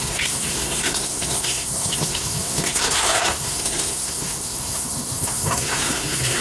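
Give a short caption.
Water running from a kitchen tap into a sink.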